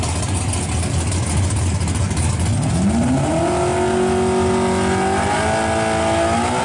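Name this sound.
truck engine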